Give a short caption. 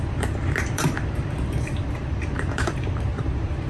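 Cats crunching dry kibble at their bowls.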